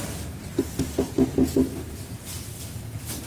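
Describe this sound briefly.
Metal baking sheets being tapped and knocked with small ringing clanks as dried seed heads and chaff are shaken off them, in two short runs of taps.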